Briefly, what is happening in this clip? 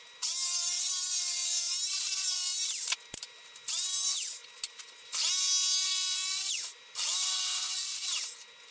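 Corded jigsaw cutting a thin hardboard sheet in a string of short runs, its motor whine rising as each run starts and dropping as it stops, with brief pauses between runs.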